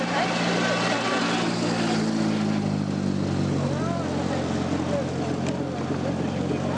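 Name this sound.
car engine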